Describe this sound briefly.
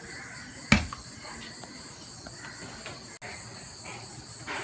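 Metal ladle clinking and scraping as curry is ladled from a pan into a glass bowl.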